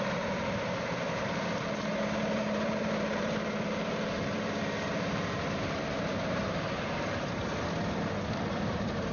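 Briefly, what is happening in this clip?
International 5288 tractor's turbocharged six-cylinder diesel running steadily under load as it pulls a Vermeer 605M round baler baling cornstalks.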